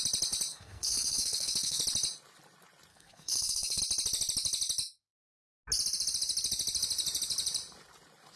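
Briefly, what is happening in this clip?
Songbirds from a cage-bird training ('masteran') recording of cililin and sogok ontong (a sunbird).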